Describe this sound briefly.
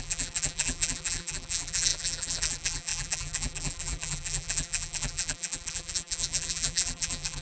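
Two pairs of scissors, steel barber shears and a white-handled pair, snipping rapidly and without pause right at the microphone: a continuous stream of crisp metallic snips.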